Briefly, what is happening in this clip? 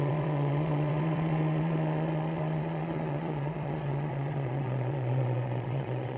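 BMW S1000XR's inline-four engine pulling in sixth gear at low revs.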